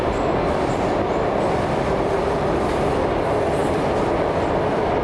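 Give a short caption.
Inside an Alstom Metropolis C751A metro train running through the North East Line tunnel: a steady rumble of wheels on rail.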